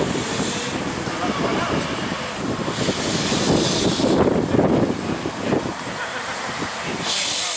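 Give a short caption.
Polish 'Slask' class 0-8-0T steam tank locomotive moving slowly.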